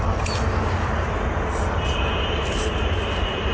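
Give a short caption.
A steady low motor hum, with a few sharp clicks over it.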